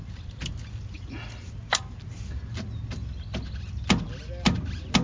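A screwdriver prying and scraping at a rusted steering-knuckle oil seal, with short irregular metal clicks and scrapes as the tip works behind the seal. A low steady hum runs underneath.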